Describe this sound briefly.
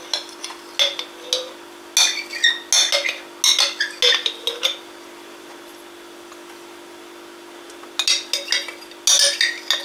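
A spoon tapping and scraping against a glass bowl as thick soured cream is knocked off it.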